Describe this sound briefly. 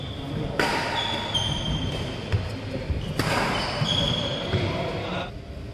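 A doubles badminton rally: rackets hitting the shuttlecock with repeated sharp cracks and shoes squeaking on the court floor, with players' voices, all echoing in a large hall.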